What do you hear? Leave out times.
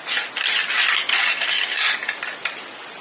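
Mantona Scout tripod leg being worked by hand: its flip-lock clips snap open and shut and the telescoping leg sections slide, in a series of irregular clicks and short rasps.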